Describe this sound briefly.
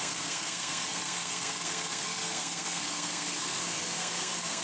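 Abplanalp TFG wet belt grinder running steadily while grinding small aircraft brake pads to thickness: a constant low hum under an even hiss from the abrasive belt and coolant spray.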